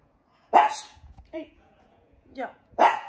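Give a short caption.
A small dog barking: several short, sharp barks at uneven intervals.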